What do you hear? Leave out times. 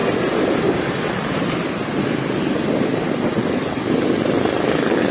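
Steady outdoor rush of wind and surf, with small motorbikes passing on the road.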